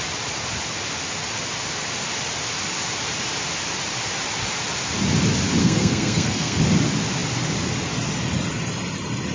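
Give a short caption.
Heavy monsoon rain pouring steadily.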